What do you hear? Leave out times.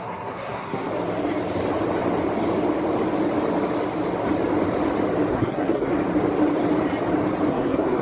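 MTR M-Train electric multiple unit heard from inside the car while running, with a steady rumble of wheels and tunnel noise. Over it sits the car's traction howl (鬼叫) of steady whining tones.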